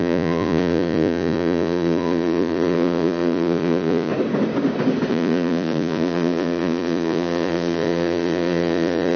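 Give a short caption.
Freight train's covered hopper cars rolling past close by: a loud, steady rumble of steel wheels on rail with a clickety-clack over the rail joints.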